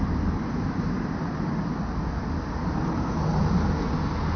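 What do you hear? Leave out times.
Steady road and traffic noise while driving on a highway: tyre and engine rumble, swelling a little now and then.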